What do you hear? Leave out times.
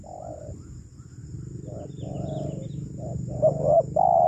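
Spotted dove (tekukur) cooing.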